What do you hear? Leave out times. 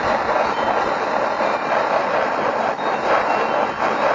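Hose-fed propane torch burning with a steady rushing hiss as its flame is played over a bamboo cane to heat-treat it.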